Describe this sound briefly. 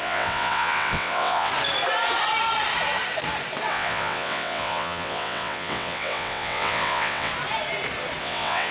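Basketball bounced a few times on a hardwood court in a large gym ahead of a free throw, with faint echoing voices of players and spectators in the hall.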